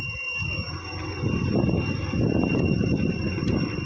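Wind buffeting the microphone: a low, gusting rumble that drops away briefly about half a second in, then comes back.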